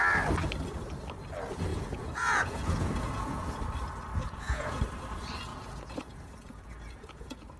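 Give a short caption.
A flock of house crows cawing.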